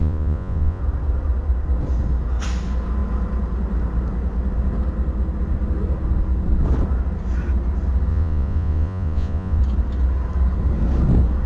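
Diesel locomotives of a BNSF train passing slowly with a steady low engine rumble, with a few short hisses about two and a half and six and a half seconds in.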